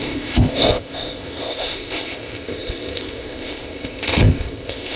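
Snow shovel working through deep snow: two short scrapes and crunches within the first second, then a louder one a little after four seconds.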